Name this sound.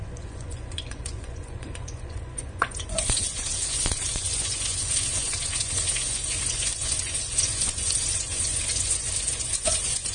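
frying food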